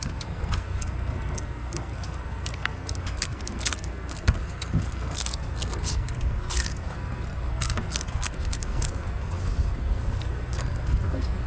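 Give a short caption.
Boiled crab shells being cracked and broken apart by hand while eating: irregular sharp cracks and clicks over a steady low rumble.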